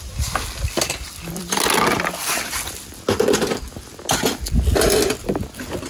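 Hands moving through thick soap foam in a plastic tub while handling a die-cast toy car: irregular short wet squishing and splashing sounds.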